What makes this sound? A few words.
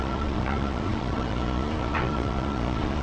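car wash machinery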